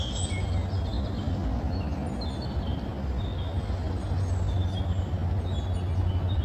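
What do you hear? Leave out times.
Several songbirds singing, with quick high chirps and twittering phrases coming one after another, over a steady low background hum.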